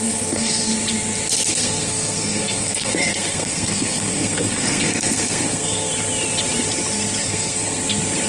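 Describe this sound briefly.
African elephant feeding in a tree: branches and twigs crack and rustle.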